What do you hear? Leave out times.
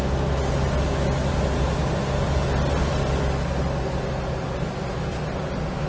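Scania L94UB single-deck bus under way, heard from inside the saloon.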